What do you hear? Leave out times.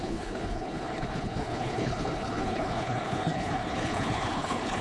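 Electric train on the Kagoshima Main Line running through the station with wheel and rail noise. Its motor whine falls in pitch several times as it slows.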